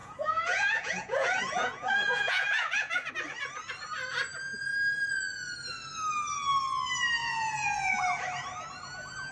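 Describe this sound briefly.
Siren sounding loudly, first in fast repeated whoops.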